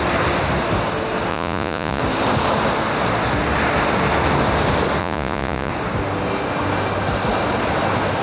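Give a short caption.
Sea waves breaking against rocks and washing up a dark beach.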